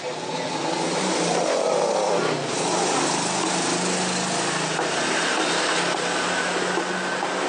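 A steady motor drone with a low hum, swelling about one and a half seconds in, under scattered light clicks and knocks from a speaker cabinet being handled.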